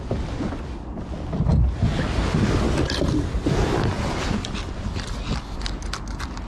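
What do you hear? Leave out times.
Gear being handled on a plastic fishing kayak: a vinyl dry bag rustling and scattered clicks and knocks.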